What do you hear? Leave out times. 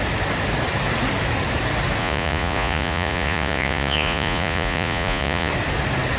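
Steady rushing of a swollen, muddy river running fast.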